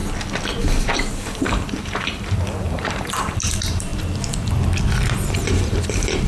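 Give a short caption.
Chewing a mouthful of chicken shawarma wrap, with many short, irregular mouth clicks.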